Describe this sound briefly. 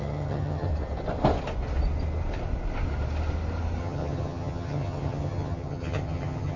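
Heavy diesel dump-truck engines running, a low rumble that swells and eases.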